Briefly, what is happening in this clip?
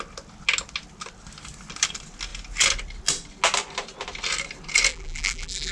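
Many quick, irregular light clicks and rattles of a 2.5 mm hex driver working small screws out of the plastic cover on a Xiaomi M365 Pro scooter's front fork, the metal bit ticking in the screw heads as they turn.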